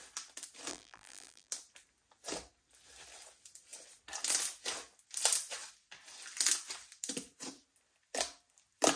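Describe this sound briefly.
Slime being handled and mixed by hand, giving short crackling, squishing noises in irregular bursts with pauses between them.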